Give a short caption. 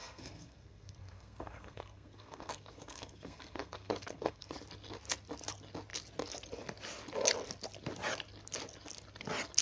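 Close-miked chewing of a fried tilapia meal with rice: many sharp crunches and wet mouth clicks at an irregular pace, with a few longer noisier chewing stretches.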